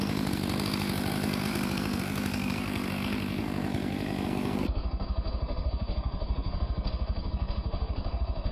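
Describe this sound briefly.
Stihl MS 500i fuel-injected two-stroke chainsaw revving and cutting through firewood rounds. The engine pitch sags as the chain bites and climbs again between cuts, with quick throttle blips.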